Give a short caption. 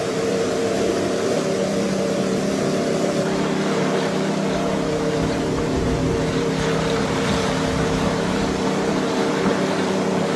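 Loud, steady rushing of a shallow woodland stream running over rocky rapids, under a low drone of held tones.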